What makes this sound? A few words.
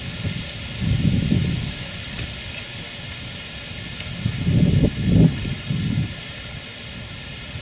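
cricket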